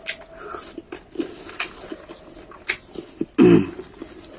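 A person eating by hand: wet chewing and lip-smacking, with a few sharp mouth clicks, and a short voiced sound from the eater about three and a half seconds in.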